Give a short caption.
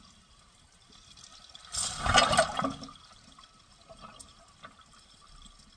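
Shallow stream water gurgling and lapping around a half-submerged camera, with splashing as a black bear wades and dips into the water.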